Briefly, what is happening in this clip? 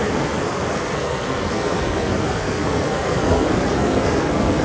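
Thunderstorm soundscape.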